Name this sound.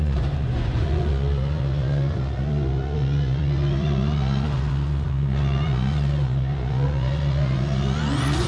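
car engine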